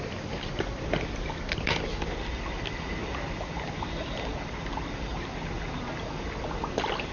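A baitcasting reel winding in a lure quietly over a faint steady background hiss, with one sharp click about one and a half seconds in.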